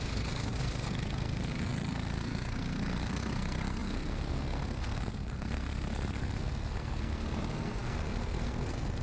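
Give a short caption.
Racing kart engine running hard under race load, recorded onboard, with strong wind rush on the microphone and the engines of the surrounding karts in the pack.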